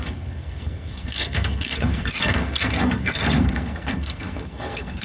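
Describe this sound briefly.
Ratchet wrench clicking in uneven runs as a torch-heated, rusted bolt on a dirt pan's cutter blade is worked loose.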